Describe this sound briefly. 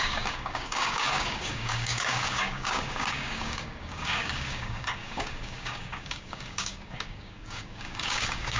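Baking parchment paper crinkling and rustling in irregular bursts as it is handled and pressed around a square metal baking frame.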